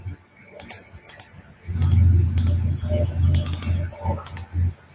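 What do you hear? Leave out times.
Irregular, scattered clicks and taps of a computer keyboard at a desk.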